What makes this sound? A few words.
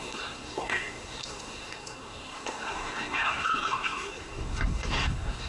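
turkey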